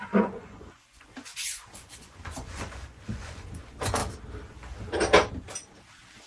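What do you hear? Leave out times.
Scattered clicks, taps and knocks of hands handling scooter parts and tools: about eight separate short sounds.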